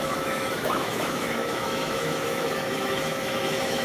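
Steady machine hum with a few thin whining tones held through it, and a faint clank about a second in.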